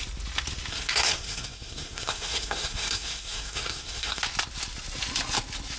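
Plastic wrapping and masking tape being unwrapped by hand: irregular crinkling and clicking, with a louder burst of rustling about half a second in.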